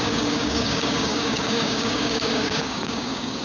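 A colony of Melipona stingless bees buzzing steadily over the exposed comb of an opened hive, a continuous hum that cuts off about two and a half seconds in. A single sharp click follows.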